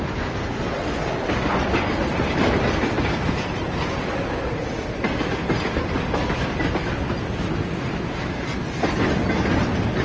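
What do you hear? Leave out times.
A train of grain hopper wagons rolling past: a steady rumble of wheels on rail with recurring clacks as the wheelsets go over the rail joints.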